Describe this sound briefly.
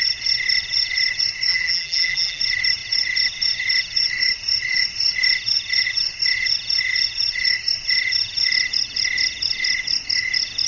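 A chorus of night insects chirping steadily, several calls layered together.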